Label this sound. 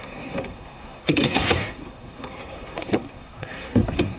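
C-clamp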